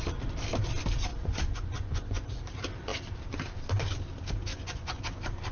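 Light, irregular tapping and paper handling as the edges of a paper cut-out are inked, with a sharper tap about four seconds in.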